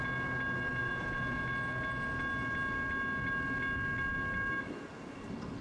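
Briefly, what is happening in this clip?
Railroad crossing warning bell ringing steadily over the rumble of a light rail train moving on the tracks.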